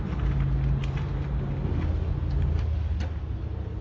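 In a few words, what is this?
motor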